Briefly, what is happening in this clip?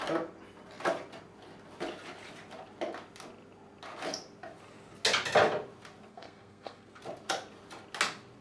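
Scissors cutting open the clear plastic wrapping of a tablet sleeve: a string of short snips, crinkles and knocks of handling.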